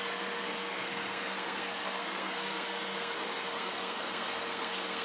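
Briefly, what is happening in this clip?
Hoover Dual Power Max carpet washer running steadily as it is pushed over a rug, washing it: a constant motor hum with a steady tone.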